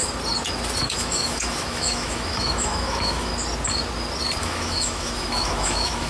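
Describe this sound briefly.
Crickets chirping in a steady, evenly repeating rhythm, with a few sharp clicks over it.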